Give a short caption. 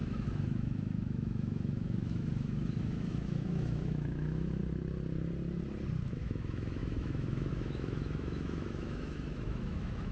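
Street traffic dominated by motorcycle engines passing close by, their pitch rising and falling as several go past, over a steady low engine rumble.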